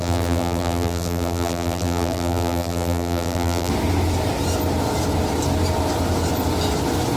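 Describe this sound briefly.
Groundnut harvesting machine running steadily: a loud, constant low drone with a steady whine over it and scattered light ticks.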